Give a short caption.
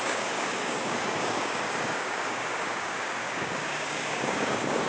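Steady wash of waves on the shore mixed with wind noise on the microphone.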